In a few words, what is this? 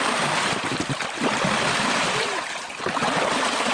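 shovel splashing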